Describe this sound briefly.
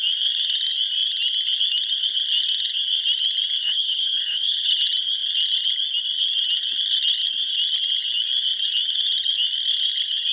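A steady, dense chorus of high-pitched trilling calls from many small animals, unbroken throughout.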